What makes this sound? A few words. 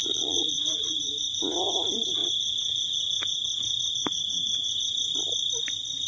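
insects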